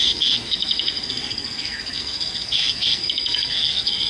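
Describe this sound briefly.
Bush ambience: a steady high-pitched insect drone with short bird chirps and calls scattered through it, a few of them louder and sharper than the rest.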